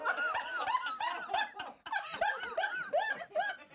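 A group of people laughing hard, a dense run of quick repeated ha-ha pulses from several voices at once, with a brief lull about two seconds in.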